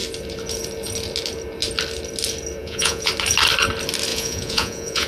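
Small plastic clicks and clinks as a string of Christmas lights with coloured plastic bulbs is handled, the bulbs knocking together. The clicks are scattered, with a denser cluster a little past halfway.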